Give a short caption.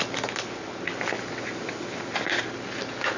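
A scatter of light, irregular clicks and taps from small fishing tackle being handled: a Siwash hook being picked out of its packet.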